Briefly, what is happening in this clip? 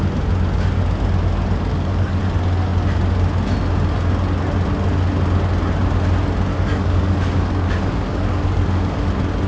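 Steady low mechanical hum with a constant pitch, under a broad hiss, with a few faint light clicks.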